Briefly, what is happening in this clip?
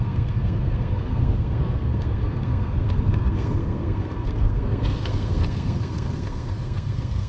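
Wind rumbling on the microphone of a bicycle-mounted camera while riding, with steady road noise and a few light rattles.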